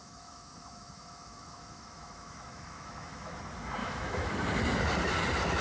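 JR East E231 series suburban electric train approaching on the rails, growing from faint to loud. Its wheel and running noise surges about three and a half seconds in as it comes alongside.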